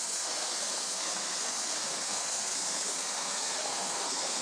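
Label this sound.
waterfall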